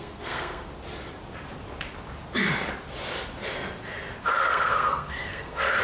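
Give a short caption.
A woman breathing hard while exercising.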